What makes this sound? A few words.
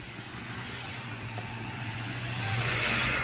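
motor vehicle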